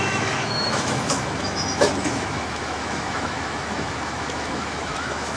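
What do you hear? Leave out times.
Night city-street traffic noise around a city bus at a stop.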